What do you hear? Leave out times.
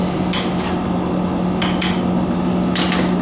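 Irregular light clicks and taps of small parts and tools being handled at a workbench, over a steady low hum.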